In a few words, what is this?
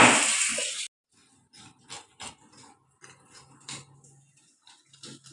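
water tap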